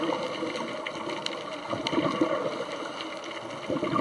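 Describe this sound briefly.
Underwater sound.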